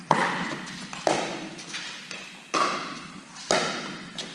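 Pickleball rally: the hard plastic ball popping off the paddles four times, about a second apart. Each pop rings on briefly in the large indoor hall.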